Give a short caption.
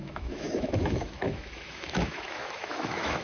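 Waterproof waders rustling and swishing as they are pulled on.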